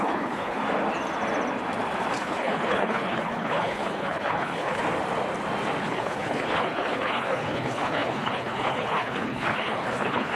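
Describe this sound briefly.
Jet airliner engines running.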